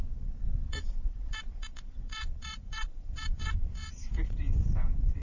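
Nokta Makro metal detector sounding on a buried target: about a dozen short, high beeps in quick succession as the coil is swept back and forth over the spot. Wind rumbles on the microphone throughout.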